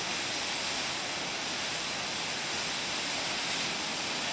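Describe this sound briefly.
Havasu Falls, a single tall stream plunging into a pool: a steady, unbroken rush of falling water.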